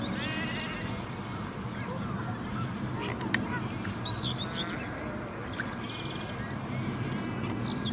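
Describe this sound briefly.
Young waterbird chicks peeping over and over, in short high calls that bend up and down.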